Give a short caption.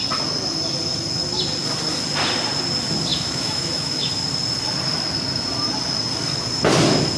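Insects droning steadily at one high pitch, with faint scattered ticks.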